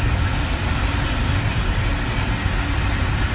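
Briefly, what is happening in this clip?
Steady road, tyre and engine noise inside a Toyota car's cabin while it drives at speed.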